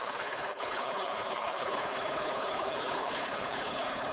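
AUSA 200 RMR minidumper's engine running steadily at raised revs, driving its backhoe arm as it digs.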